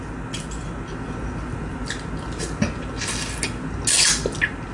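Close-miked eating sounds: a seasoned boiled shrimp is bitten and sucked, giving a few short crackles and wet sucking noises, the loudest a sharp slurp a little after four seconds in.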